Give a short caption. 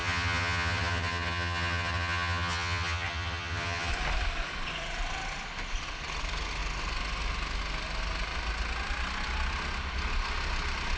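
Go-kart engine running hard through a lap, its whine rising and falling over and over as it revs up and drops back for the corners, over a heavy low rumble.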